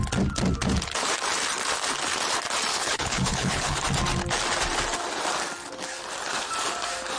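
A block of dried Shin Ramyun instant noodles crushed by hand inside its sealed plastic packet: rapid crackling and snapping of the brittle noodles with crinkling of the wrapper, hardest in two spells of squeezing. Near the end the crackle thins to a lighter rattle as the broken pieces are tipped into a bowl.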